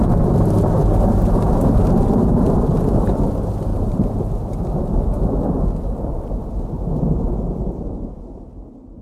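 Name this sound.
rumble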